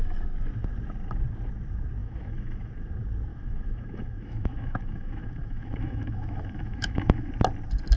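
Muffled underwater ambience: a low steady rumble of water with a few sharp clicks, which come more often near the end.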